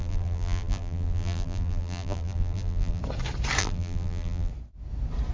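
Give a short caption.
Handling sounds: scattered rustling, scraping and small clicks over a steady low rumble.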